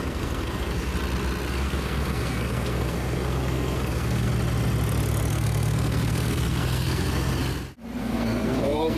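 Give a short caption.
Tractor diesel engine running steadily while pulling a karah (soil-levelling scraper) across a field.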